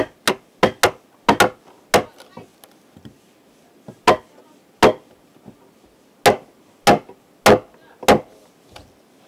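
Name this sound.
wood chopping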